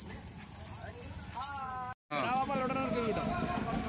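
Men's voices calling out over outdoor street noise, with a thin high steady tone in the first half. The sound cuts out completely for an instant about two seconds in, and the calls that follow are louder.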